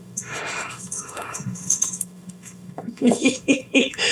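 Cat wrestling a feathery toy inside a cardboard box: soft rustling, then a quick run of knocks and scuffs against the box about three seconds in.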